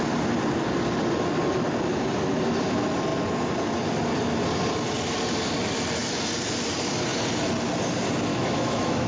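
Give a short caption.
N700 series shinkansen pulling out of the platform and gathering speed past, a steady run of motor and wheel noise along the length of the train.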